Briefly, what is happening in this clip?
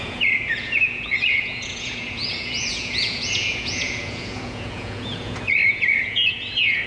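A chorus of small songbirds chirping and twittering, many quick calls overlapping.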